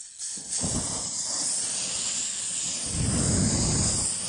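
Aerosol spray can hissing steadily once it starts about half a second in, with a brief low rumble under it about three seconds in.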